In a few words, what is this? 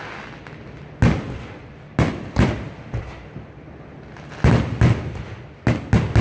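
fireworks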